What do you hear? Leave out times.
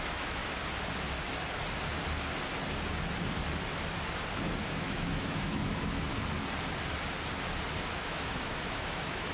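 Heavy thunderstorm rain falling steadily, a dense even hiss.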